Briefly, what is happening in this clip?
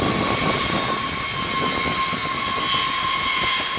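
Boeing B-52 bomber's jet engines running at idle during its landing rollout with the drag chute out.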